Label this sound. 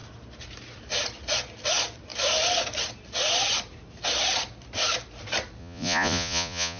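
paint sponge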